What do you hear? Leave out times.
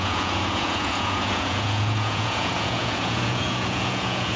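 Six-cylinder engine of a 1948 Oliver 88 pulling tractor idling steadily.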